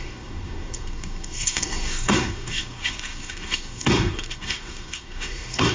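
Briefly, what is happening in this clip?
Large kitchen knife chopping through a sweet corn cob onto a cutting board.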